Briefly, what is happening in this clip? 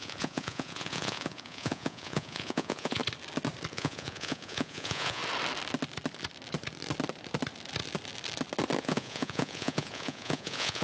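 Fireworks finale: many shells bursting in rapid, overlapping succession, a continuous barrage of sharp bangs and crackles.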